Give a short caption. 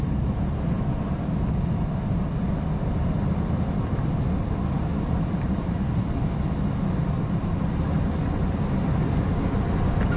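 Steady low rumble of road and engine noise inside a moving pickup truck's cab.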